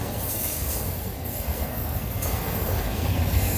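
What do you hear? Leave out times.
Intermodal freight train approaching and rolling past close by.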